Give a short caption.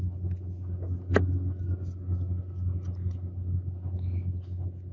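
A steady low hum with light clicks and taps of a steel cleaver being handled on a suede pad over a wooden bench.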